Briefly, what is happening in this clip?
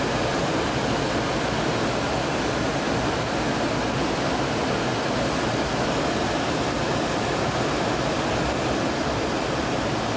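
Steady cockpit noise of an Embraer ERJ145 jet in flight on approach.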